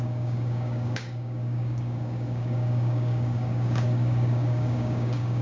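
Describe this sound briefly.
Metal spoon scraping and tapping against an aluminium frying pan as scrambled egg and sardines are stirred.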